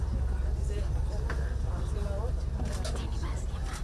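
Steady low rumble from a passenger ferry's engines heard inside the cabin, under indistinct voices of people nearby.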